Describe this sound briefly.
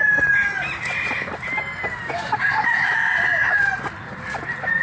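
Chickens calling.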